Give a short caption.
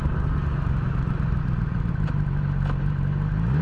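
Yamaha R6 inline-four sport-bike engine running smoothly on the road.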